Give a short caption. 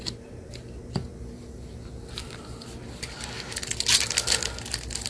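Foil Magic.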